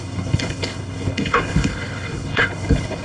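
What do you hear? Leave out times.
A handful of light, scattered plastic clicks and taps from a small plastic rolling pin working modelling clay flat on a glass tabletop.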